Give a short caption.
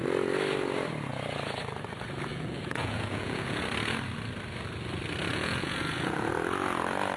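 Quad bike (ATV) engines running and revving, pitch rising and falling again and again as the riders accelerate and ease off.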